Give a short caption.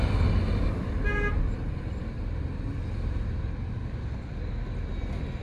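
Road traffic with vehicle horns.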